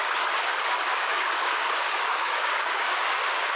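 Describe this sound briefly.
Small woodland stream splashing steadily over rocks and a low cascade, an even, unchanging sound of running water.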